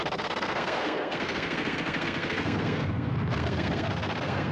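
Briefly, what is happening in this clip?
Battle gunfire: long, nearly continuous bursts of machine-gun and rifle fire.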